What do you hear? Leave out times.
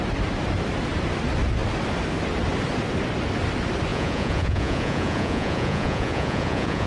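River water running and rippling over a shallow stretch, a steady rushing.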